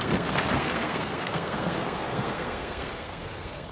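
Steady rain, with the tail of a low thunder rumble dying away just after the start.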